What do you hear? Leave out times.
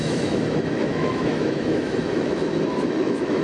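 Freight cars of a long manifest train (covered hoppers, flatcars and tank cars) rolling steadily past, their steel wheels rumbling on the rail and clicking rapidly over the joints.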